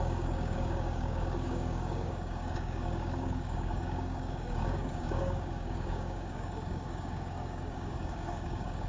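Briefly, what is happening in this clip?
JCB 3DX backhoe loader's diesel engine running steadily while its backhoe digs.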